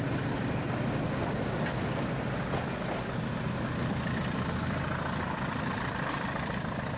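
Class 20 diesel locomotive's English Electric engine chopping away steadily as it hauls a first-generation DMU past and away, with a few sharp clicks from the passing train.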